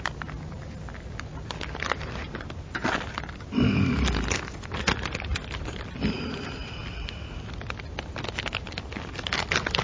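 Plastic food packages crinkling and rustling as bacon bits are shaken from their bag and a shredded-cheese bag is handled, with many small clicks. A short, louder low sound comes about four seconds in.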